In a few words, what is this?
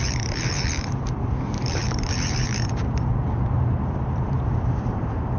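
fishing reel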